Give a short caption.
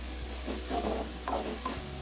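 Chopped onions and tomatoes sizzling in hot oil in a metal kadai while a metal spatula stirs and scrapes around the pan.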